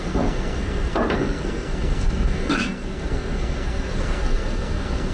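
A spoon stirring a pot of vegetable soup, with two brief scrapes against the pot, about a second in and near the three-second mark, over a steady low background noise.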